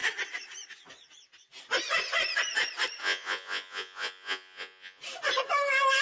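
A person laughing hard in quick high-pitched bursts, with a longer, higher laugh near the end.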